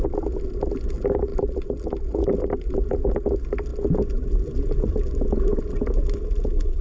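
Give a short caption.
Underwater sound picked up by an action camera in its waterproof housing: a steady, muffled rumble of water with many irregular clicks and crackles.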